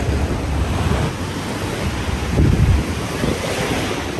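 Wind buffeting the microphone over small waves washing onto a sandy beach, with a brief stronger low gust about halfway through.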